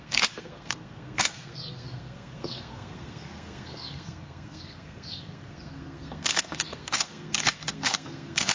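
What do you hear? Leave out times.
Metallic clicks and clacks of an MKA 1919 semi-automatic 12-gauge shotgun's action being worked by hand: the bolt racked and shells cycled out of the ejection port, with the box magazine handled.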